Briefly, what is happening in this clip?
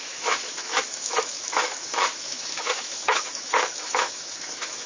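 Food frying in hot oil in a pan, a steady high sizzle, with a utensil stirring and knocking against the pan.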